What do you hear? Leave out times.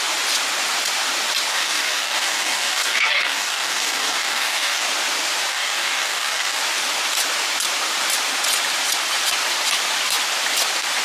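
Steady hiss of running water.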